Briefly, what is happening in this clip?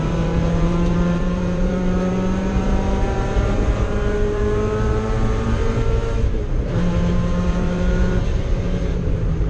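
Mazda Miata race car's four-cylinder engine heard from inside the cockpit, held at high revs.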